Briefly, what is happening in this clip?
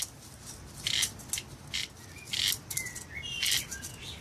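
A cicada giving short, harsh buzzing bursts over and over, in irregular clusters, as a puppy paws and mouths it: the insect's distress call. A bird chirps faintly now and then.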